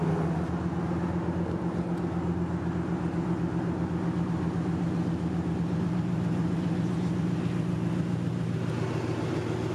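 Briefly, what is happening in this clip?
Motor vehicle engine.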